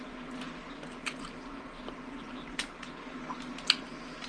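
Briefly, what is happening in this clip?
Close-miked chewing and wet mouth sounds of a person eating sausage and pasta by hand.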